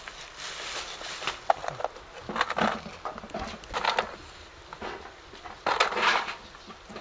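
Walnut kernels rustling and clicking against a metal tray as they are picked out by hand and threaded onto a string, in several short bursts; the longest comes about three quarters of the way through.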